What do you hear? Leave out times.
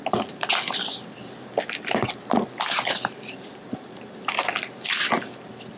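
Silicone spatula folding egg yolks and vanilla paste into meringue in a glass bowl: irregular soft, wet strokes with scrapes against the glass.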